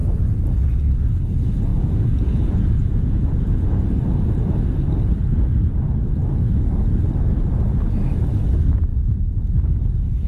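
Strong wind buffeting an action camera's microphone: a loud, steady low rumble over the wash of breaking ocean surf.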